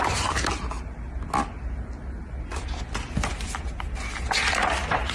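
A large picture book being handled: page rustling, with scattered light taps and clicks.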